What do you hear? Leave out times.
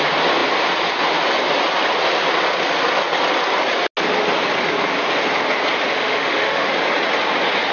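JAD standard gauge toy trains running on three-rail metal track: a steady, loud running noise of electric motors and metal wheels on the rails.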